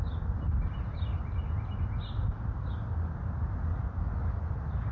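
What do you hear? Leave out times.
Outdoor ambience: a low, uneven rumble of wind on the microphone, with birds chirping briefly several times.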